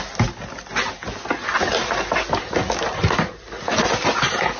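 Unboxing noises: hands rummaging in a cardboard box and handling a plastic-bagged steering wheel cover, with irregular rustling, scraping and light knocks.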